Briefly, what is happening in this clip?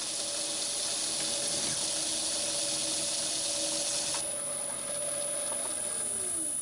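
Metal lathe spindle spinning up with a rising whine to about 1000 rpm and running steadily.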